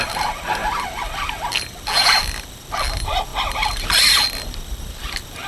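Fishing reel worked in short, irregular bursts while a hooked smallmouth bass is played on the line.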